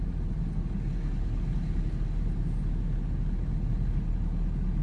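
Steady low rumble of a car driving slowly along a road, engine and tyre noise without change.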